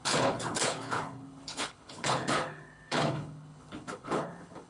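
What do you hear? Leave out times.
Clanks and rattles of tools and parts handled on a Boxford metal lathe.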